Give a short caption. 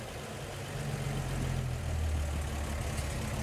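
1949 Chevrolet 3100 pickup's 216 inline-six engine idling steadily.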